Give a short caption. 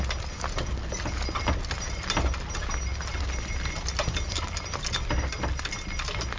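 A team of two harnessed horses stepping: irregular hoof clops and wooden, rattling clacks from the rig over a steady low rumble.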